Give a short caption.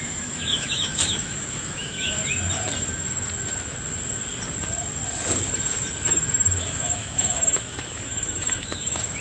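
Steady high-pitched insect trill, with short bird chirps now and then and a few scattered clicks of handling.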